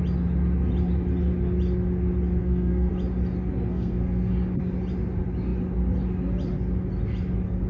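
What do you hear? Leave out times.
Outdoor ambience.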